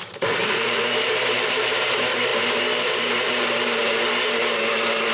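Electric blender switched on about half a second in and running steadily at one speed, blending cottage cheese, maple syrup and vanilla into a batter.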